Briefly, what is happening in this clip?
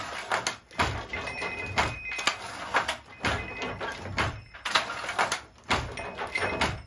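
18th-century wooden handloom with a Jacquard machine weaving linen damask.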